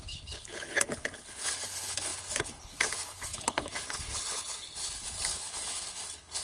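Scattered clicks, knocks and rustles of hands working in a car's engine bay, covering parts against water.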